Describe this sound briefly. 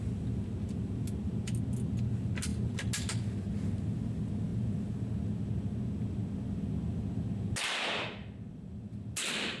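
Rifle shots, five in all, each a sharp crack with a short ringing tail.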